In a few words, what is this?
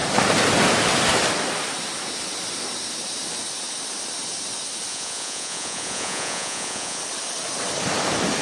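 ocean waves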